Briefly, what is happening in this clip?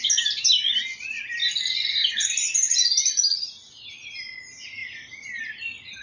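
A dense chorus of small songbirds chirping and twittering in quick, high-pitched phrases that overlap. It swells and eases in waves.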